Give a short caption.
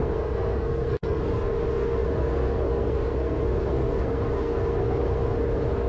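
Jeep Renegade driving at a steady pace: continuous engine and tyre rumble with a steady droning hum.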